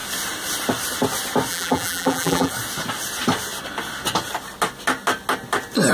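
Light clicks and knocks as a log is shifted and clamped in the jaws of a Black & Decker Workmate. They come singly at first, then about seven in quick succession at roughly three a second, followed by a brief sound of a man's voice near the end.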